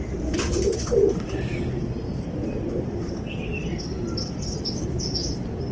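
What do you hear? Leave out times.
Lahore tippler pigeons cooing repeatedly in the loft, with occasional sharp flutters of wings.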